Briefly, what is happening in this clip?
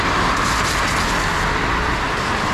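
Steady road traffic on a wet, snowy road: tyres hissing as cars pass, several swelling and fading past one after another.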